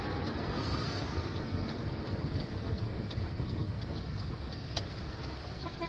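A car's turn-signal indicator clicking steadily, about three clicks a second, over the low rumble of the engine and road inside the car.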